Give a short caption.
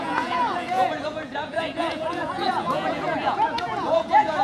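Many voices chattering and calling out over one another, the babble of players and onlookers around a kho kho court.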